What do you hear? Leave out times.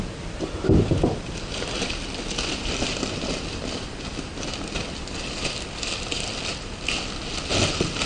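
Clear plastic wrapping crinkling and rustling as a fabric camera shoulder bag is pulled out of it.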